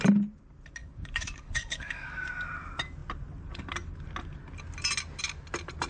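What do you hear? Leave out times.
Scattered metal clinks, taps and scrapes of hand tools, with a pipe wrench being set and worked on the fitting of a gas service riser.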